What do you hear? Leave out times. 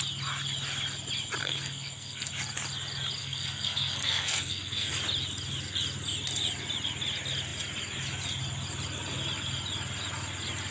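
Crickets and other insects chirring steadily in a dense chorus over a low steady hum, with a few faint sharp ticks.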